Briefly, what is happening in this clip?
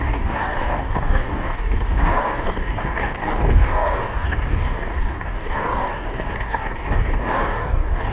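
Wind buffeting the bike-mounted camera's microphone over the rumble of a mountain bike rolling along a rocky dirt trail.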